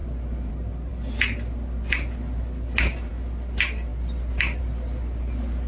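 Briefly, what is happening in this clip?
Kitchen scissors snipping boiled pork and softened dried pollack into small pieces.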